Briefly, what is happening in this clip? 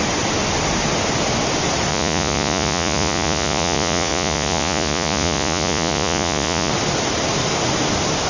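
Cascading waterfall: white water rushing over rock in a steady, unbroken wash of noise.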